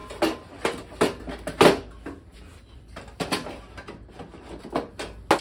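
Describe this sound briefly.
Coleman portable butane camp stoves and kitchenware being set down into a wooden drawer.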